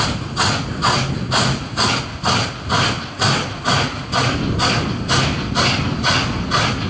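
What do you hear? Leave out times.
Norfolk & Western J-class 4-8-4 steam locomotive 611 working in reverse to push its passenger train.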